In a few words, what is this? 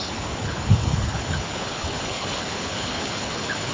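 songbird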